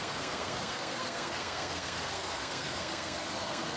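Steady, even rushing of wind and rain as a storm comes in.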